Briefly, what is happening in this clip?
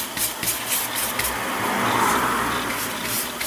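Paintbrush loaded with watery paint stroking over paper: a run of faint, quick, scratchy brush strokes.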